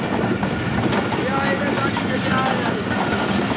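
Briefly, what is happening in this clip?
A train moving alongside the station platform: a continuous rumble and clatter of its wheels on the rails.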